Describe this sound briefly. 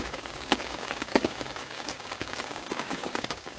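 Rain falling, with scattered sharp drip-like taps.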